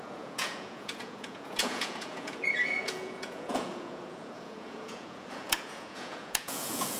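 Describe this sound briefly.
Ambient noise of a bulldozer assembly plant floor: a steady hiss and hum, broken by many sharp metallic knocks and clanks at irregular intervals.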